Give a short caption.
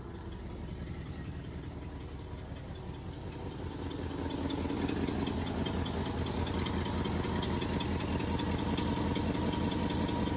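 Ford F100's 352 cubic-inch FE V8 idling steadily just after a cold start, with the choke partly out. It is heard first from inside the cab.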